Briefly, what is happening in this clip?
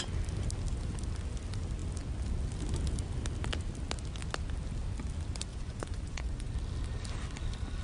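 Wood fire crackling and popping in a folding metal camp stove over a steady low rumble.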